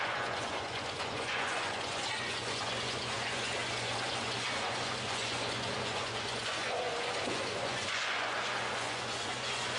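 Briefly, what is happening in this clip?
Heavy diesel demolition machinery running steadily with a low hum, while concrete cracks and rubble clatters down from the silo top being broken apart.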